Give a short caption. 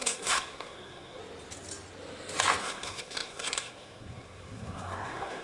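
Plastic spoon scooping and scraping powdered sugar in a plastic bowl, faint scrapes and taps in three short bursts, one for each spoonful.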